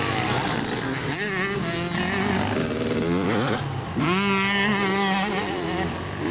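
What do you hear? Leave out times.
Motocross dirt bikes racing, their engines revving up and down over and over as riders accelerate and back off, with several bikes heard at once.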